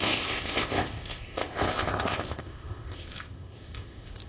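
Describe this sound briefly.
Hollow plastic toys clattering and plastic packaging crinkling as the toys are handled and packed into a clear plastic tray.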